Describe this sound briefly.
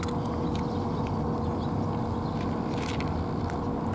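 Two cats crunching dry kibble: irregular crisp crunches and clicks over a steady low background hum.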